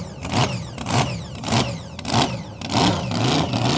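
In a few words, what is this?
boat engine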